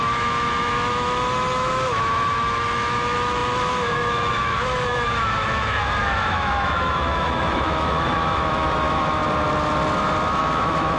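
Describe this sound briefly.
Honda CBR600RR's inline-four engine revving hard on track, over steady wind rush on the onboard microphone.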